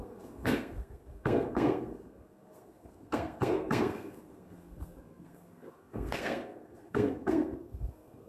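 A series of sharp slaps and thumps, mostly in groups of two or three about a third of a second apart: a handler patting a saddled horse.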